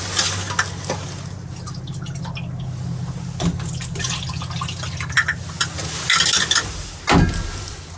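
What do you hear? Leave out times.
Hand food preparation at a small table: knocks and clicks of a plastic mixing bowl and ingredient containers as eggs and other ingredients go in and are stirred with a fork.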